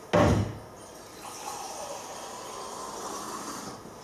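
A sharp knock about a third of a second in, then water running from a lab tap into a glass beaker for about two and a half seconds, stopping just before the end.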